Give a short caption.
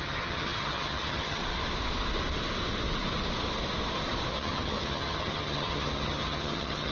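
Steady rush of whitewater tumbling down the rocky cascades of a forest stream and waterfall.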